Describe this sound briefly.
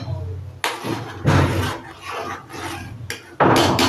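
A metal spoon stirs and scrapes in a metal pot of hot milk that is curdling into chhena with vinegar, knocking against the pot.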